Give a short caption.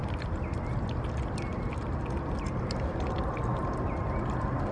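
Three cats eating wet pâté cat food from plastic bowls: continuous wet smacking, chewing and licking, with many small clicks.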